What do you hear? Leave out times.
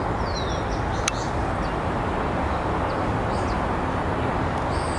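Steady outdoor background noise.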